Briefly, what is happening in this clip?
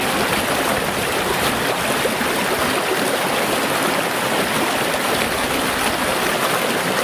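Small, shallow rocky stream running over stones: a steady rushing and babbling of water.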